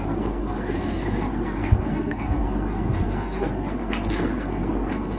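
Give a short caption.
Handling of crisp, hollow panipuri shells.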